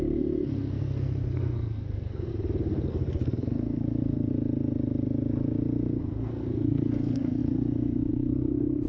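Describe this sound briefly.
Yamaha ATV's single-cylinder engine running on the move, its pitch rising and falling as the throttle opens and eases.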